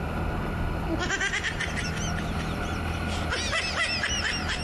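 TVS Ntorq 125 scooter's single-cylinder engine running steadily at highway speed, with wind noise. Over it come two runs of rapid, high chirps, about a second in and again near the end.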